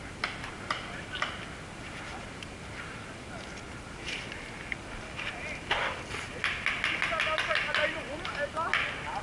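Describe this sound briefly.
Paintball marker firing: a few single pops.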